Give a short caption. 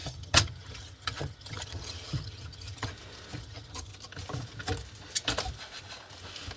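Irregular clicks, taps and light rustles of gloved hands handling a laptop's plastic case and LCD screen panel, with a few sharper knocks now and then.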